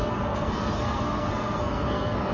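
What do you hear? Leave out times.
The last door-warning beeps of a Berlin HK06 U-Bahn train.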